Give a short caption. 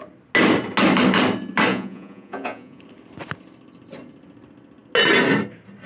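Spatula scraping and knocking against a cooking pan while stirring masala.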